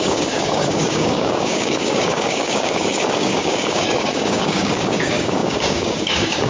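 Skate wheels rolling steadily over pavement, a continuous rushing noise, with wind blowing on the microphone.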